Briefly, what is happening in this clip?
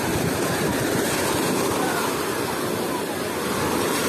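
Small Sea of Azov waves washing onto a sandy beach.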